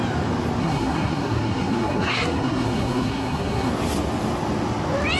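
Black-and-white domestic cat meowing three times in short high calls, the first one faint. The owner takes the meowing as a sign that she is hungry.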